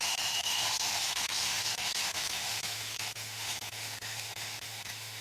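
A steady hiss that slowly fades, over a low steady hum.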